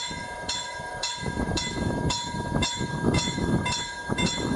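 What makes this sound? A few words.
crossing bell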